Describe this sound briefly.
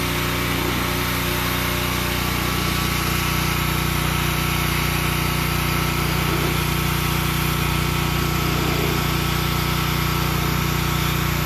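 Pressure washer's engine running steadily, with the hiss of its high-pressure water jet spraying across brick pavers.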